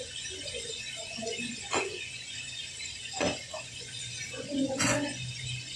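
Battered chicken pieces deep-frying in a steel wok of hot oil: a steady sizzling hiss, broken by three sharp clicks, the loudest about five seconds in.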